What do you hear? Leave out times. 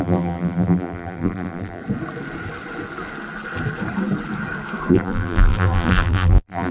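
Scuba regulator breathing underwater: surges of gurgling exhaled bubbles alternating with quieter stretches.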